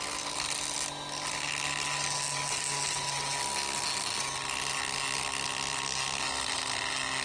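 Small rotary tool with a burr bit running steadily and grinding inside a port of an aluminium Suzuki Forsa Amenity cylinder head, porting and smoothing the port: a steady whine with a rasping hiss that briefly thins about a second in.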